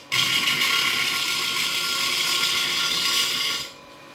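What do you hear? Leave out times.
Hand-held turning chisel cutting into a large wooden log spinning on a wood lathe, a rough, steady shaving and scraping sound.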